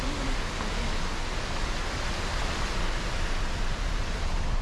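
Loud steady rushing noise with a heavy low rumble: wind buffeting the phone's microphone and tyre noise from a car driving along a gravel road.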